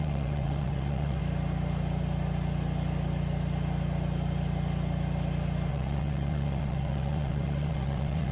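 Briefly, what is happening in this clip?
Engine of a gas-powered pressure washer running steadily at a constant speed, with the hiss of the high-pressure water spray rinsing concrete.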